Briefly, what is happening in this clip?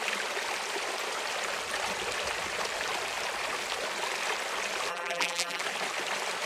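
Steady rush of a creek flowing over rocks, with no voices.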